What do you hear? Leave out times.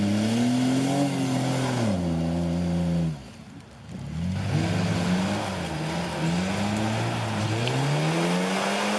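Off-road 4x4 engines revving hard in deep mud, the pitch climbing and falling with the throttle.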